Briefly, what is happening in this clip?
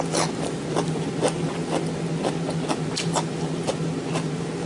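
Close-up eating sounds: crisp crunching bites and chewing of fresh lettuce leaves, with the crackle of a leaf being torn, coming in irregular bursts over a steady low hum.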